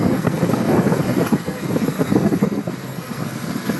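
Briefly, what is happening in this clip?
Jet aircraft running close by: a loud, continuous rushing noise with a faint steady whine.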